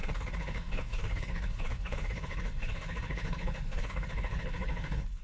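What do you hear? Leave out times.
Ford 7.3 Powerstroke diesel cranking on the starter without firing, trying to catch as injection control pressure reaches about 2,000 but not starting. This is the hot no-start.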